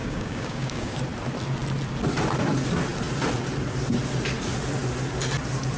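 Food-prep kitchen sounds: a steady low hum with a few scattered knocks and clatters, the loudest a short clatter about two and a half seconds in and a sharp knock about a second later.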